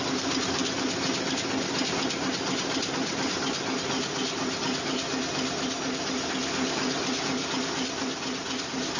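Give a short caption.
Heidelberg Speedmaster SM 52-2 two-colour sheetfed offset press running at full speed: a steady mechanical din of dense, rapid ticking over a steady low hum.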